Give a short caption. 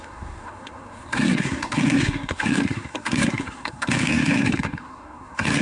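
Stihl MS261C 50cc two-stroke chainsaw being pull-started again and again, its recoil starter cranking the engine in a series of short bursts without it catching and running.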